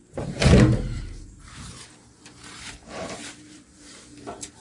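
A fire truck's metal equipment compartment door being opened and handled: one loud clunk just under a second in, then a few softer knocks.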